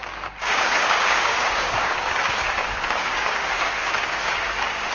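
A large audience clapping steadily. The applause drops away briefly just after the start, then carries on evenly.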